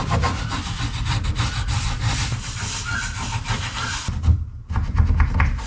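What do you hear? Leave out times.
Pencil scratching as it is drawn along the edge of a thin bamboo template, tracing its outline onto the wood beneath.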